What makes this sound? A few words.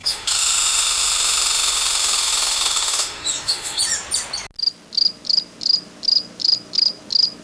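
insects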